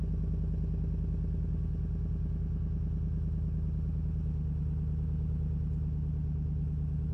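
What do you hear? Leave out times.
A 2010 Chevrolet Silverado's 5.3-litre V8 has just caught on a cold start and runs at a steady cold idle. It is heard at the exhaust through a stainless MagnaFlow muffler, with one of its three catalytic converters removed.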